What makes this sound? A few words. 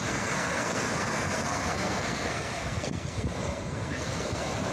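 surf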